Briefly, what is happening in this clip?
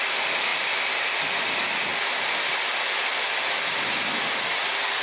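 Steady rushing noise on a Boeing 737-800 flight deck in descent: airflow and engine noise.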